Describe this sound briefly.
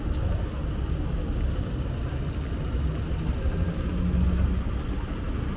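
Street ambience of a busy city centre: a steady low rumble of road traffic.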